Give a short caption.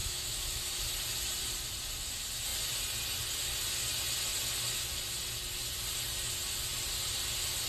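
Aerosol spray can hissing without a break: a steady hiss strongest in the high treble, with a low rumble underneath.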